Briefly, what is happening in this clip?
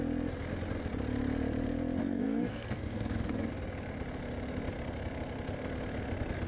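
Enduro motorcycle engine being ridden on a dirt trail, the throttle opening and closing.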